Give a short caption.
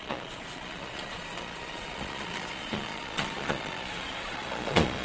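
Train ambience: a steady rumble with irregular clacks and knocks.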